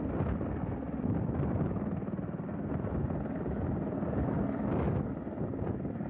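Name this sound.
helicopter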